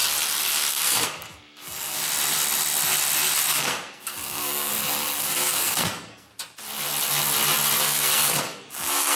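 Cordless drill driving the bolts along the seam of an aluminium roof, in five runs of about two seconds each, each one winding down as the trigger is let go.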